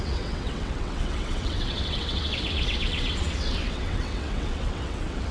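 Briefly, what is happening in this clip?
Small birds singing.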